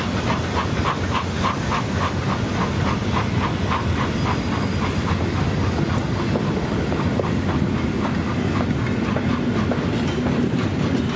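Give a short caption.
Steam locomotive starting a passenger train: steady rhythmic exhaust beats over a loud hiss of steam from its open cylinder drain cocks.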